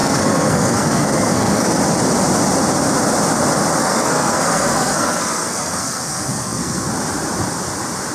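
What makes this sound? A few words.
ocean waves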